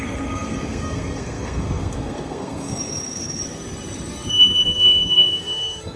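Articulated city bus pulling in alongside at the stop, with a steady hum and road noise as it rolls past. About four seconds in, a high steady squeal lasts a second or so as it brakes to a halt.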